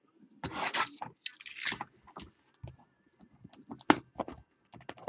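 Shrink wrap on a sealed trading-card box being slit and torn open: two scratchy tearing sounds about a second in, then scattered crinkles and clicks of plastic being worked off.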